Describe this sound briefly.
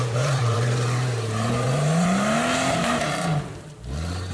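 Jeep Cherokee XJ engine working hard under load, climbing a steep muddy stream bed.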